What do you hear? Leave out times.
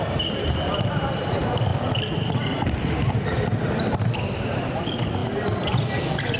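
Sneakers squeaking in many short high chirps and footfalls thudding on a hardwood gym floor as players run and cut, under constant talk and calls from players and spectators.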